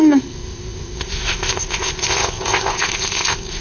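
A woman's drawn-out vocal slide falling in pitch, ending about half a second in, followed by soft paper rustles as the pages of a picture book are turned.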